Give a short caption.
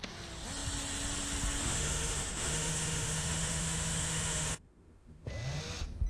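Cordless drill boring a pilot hole into the side of a plywood box.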